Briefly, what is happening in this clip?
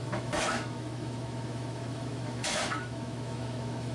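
Steady low machine hum of a kitchen appliance, with a handful of sharp plastic knocks and clatters as a plastic vegetable chopper and a knife are handled.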